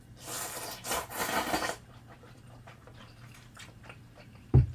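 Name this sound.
noodle slurping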